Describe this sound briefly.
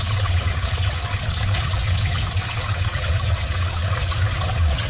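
Small stream trickling steadily over a little natural weir into a pool, a faint, even running-water sound.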